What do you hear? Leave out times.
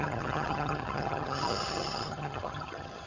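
Scuba diver breathing through a regulator underwater.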